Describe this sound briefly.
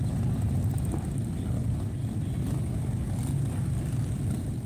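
A group of large touring motorcycles idling and rolling off at low speed, a steady low engine rumble.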